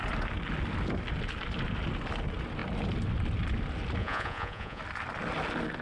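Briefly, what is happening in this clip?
Wind rushing over the microphone, a rough steady noise with a shifting low rumble and scattered crackles.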